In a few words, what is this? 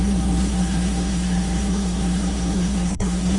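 mains hum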